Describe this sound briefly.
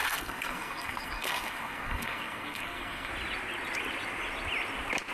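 Steady rush of running water from a creek, with a few sharp clicks or knocks scattered through it.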